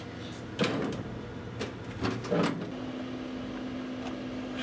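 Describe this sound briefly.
Steady hum of a railroad passenger car's air-conditioning and electrical equipment running on shore power.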